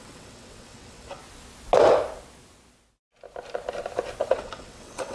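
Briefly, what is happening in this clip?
Hand-tool work on a wall fitting.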